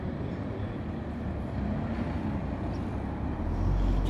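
Steady outdoor background noise: a low rumble under an even hiss, the rumble swelling near the end.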